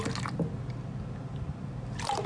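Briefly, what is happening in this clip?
Slime being pressed, poked and stretched by hand.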